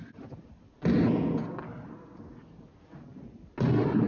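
Two loud bangs of a tennis ball thrown hard against the walls and floor of a large hall, about three seconds apart. Each bang echoes and dies away over about a second.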